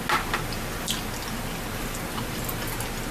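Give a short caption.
Cutlery and eating sounds during a meal: scattered light clicks and taps of forks on plates and a plastic food tray.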